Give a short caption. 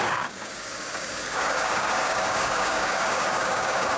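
A 1996 Mitsubishi Lancer drives up a gravel lane, engine running and tyres on gravel, growing louder as it comes close.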